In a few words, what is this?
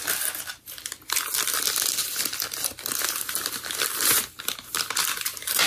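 packaging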